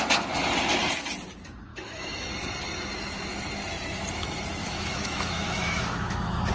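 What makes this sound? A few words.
motor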